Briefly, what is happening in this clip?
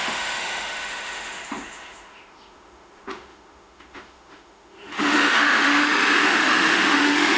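Electric jigsaw cutting a wooden plank.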